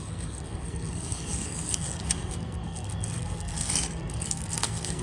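Steady low background rumble, with a few faint clicks and crinkles as a plastic-wrapped bundle of firework rockets is handled.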